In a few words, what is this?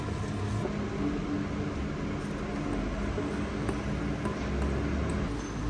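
machine hum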